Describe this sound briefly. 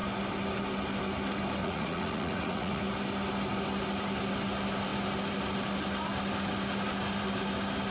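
Steady cabin drone of a Boeing 767 on the ground, heard from inside the cabin.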